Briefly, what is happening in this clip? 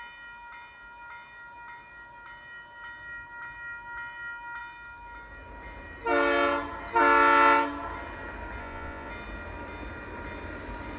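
A railway crossing bell rings in steady pulses.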